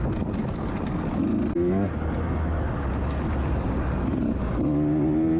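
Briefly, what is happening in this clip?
Husqvarna TE 150 two-stroke enduro motorcycle engine under way on a dirt trail, its pitch climbing and dropping over and over as the throttle is opened and closed through the turns, over a steady low rumble.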